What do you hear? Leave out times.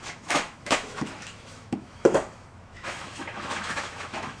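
A bag of dry deck mud (sand-cement mortar mix) being handled and emptied into a plastic bucket: irregular rustling, pouring and scraping noise with scattered knocks.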